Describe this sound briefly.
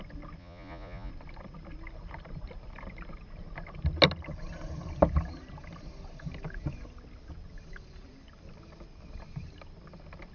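Water and hull noise aboard a Hobie Outback kayak: a low rumble of water and wind with scattered knocks and clicks against the boat.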